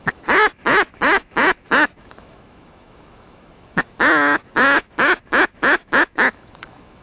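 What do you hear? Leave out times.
Loud duck quacking in two runs.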